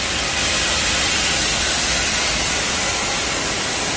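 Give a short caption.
Steady, loud hiss of machine-shop background noise: an even rush of air-like noise with no rhythm, knocks or tones.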